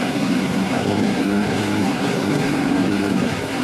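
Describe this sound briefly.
CAT 320D hydraulic excavator's six-cylinder diesel engine working under load, its pitch shifting up and down as it digs, swings and loads soil into a dump truck.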